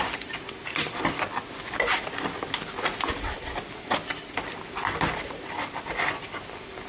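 Plastic parts of a 1:500 model airport terminal being handled and pressed together by hand: irregular light clicks and taps with some rubbing in between.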